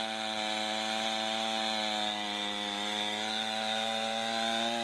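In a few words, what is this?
chainsaw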